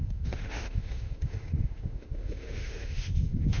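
Low, uneven rumble of wind on the microphone, with a few soft rustles and clicks as gloved hands knead a small lump of groundbait.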